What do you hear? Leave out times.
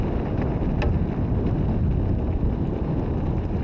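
A dog scooter rolling fast along a gravel trail: a steady rushing noise of tyres on gravel and wind on the microphone, with an occasional sharp click of stones.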